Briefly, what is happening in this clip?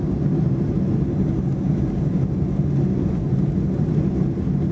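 Cabin noise of a Boeing 747-400 rolling on the ground with its four jet engines running.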